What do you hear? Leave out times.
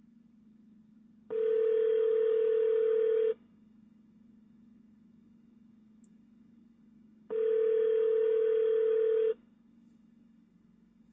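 Telephone ringback tone of an outgoing call.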